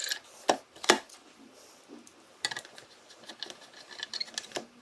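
Screwdriver turning small machine screws into a metal ECU case: scattered sharp metallic clicks and ticks, the loudest about a second in.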